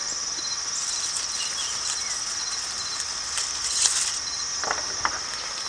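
Crickets trilling in a steady, high, unbroken drone, with a second insect pulsing more softly beneath it. A few faint clicks come about three and a half and four and a half seconds in.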